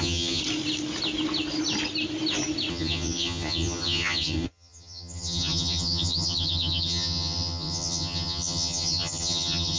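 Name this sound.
bird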